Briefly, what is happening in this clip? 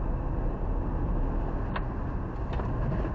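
Steady road and engine noise heard from inside a moving car at expressway speed, mostly low rumble and tyre noise.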